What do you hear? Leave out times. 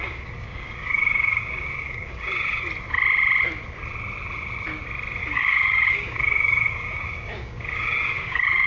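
Gray tree frogs (Hyla versicolor) giving their mating trills.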